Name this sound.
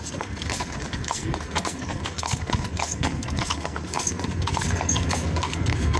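horse hooves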